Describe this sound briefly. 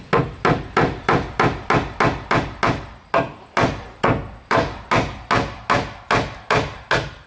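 Claw hammer driving nails into thick wooden planks.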